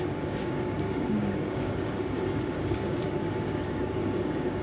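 Steady low background hum, with faint crinkles of joss paper being folded by hand.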